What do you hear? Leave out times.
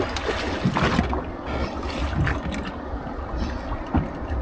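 Water lapping and splashing against a small boat's hull, over a steady low rumble, with scattered sharp clicks.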